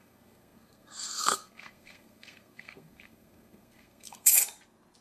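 A person sipping and tasting espresso: a sip with a hiss of indrawn air about a second in, a string of faint lip smacks and tongue clicks as the very tart shot is tasted, then a louder slurp from a ceramic cup near the end.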